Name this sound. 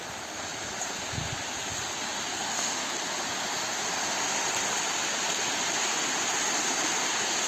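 stream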